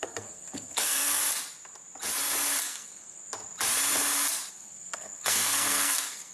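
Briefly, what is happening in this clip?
Cordless drill with a 5/32 Allen bit backing out socket-head screws one after another.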